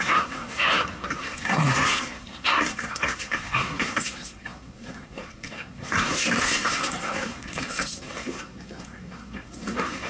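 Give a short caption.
Two dogs play-fighting, giving short bursts of growling and panting several times, with quieter stretches between.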